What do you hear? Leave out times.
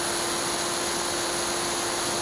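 Bixler 2 RC plane's NTM 35-30A 1400kv brushless outrunner motor spinning a 9x6 propeller in flight, a steady whine at constant throttle, heard from the onboard camera under a rush of airflow noise.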